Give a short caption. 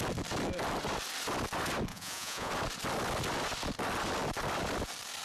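Fireworks mortars firing at close range: a near-continuous barrage of launch blasts and shell bursts, loud enough to overload the recording, with a few brief lulls.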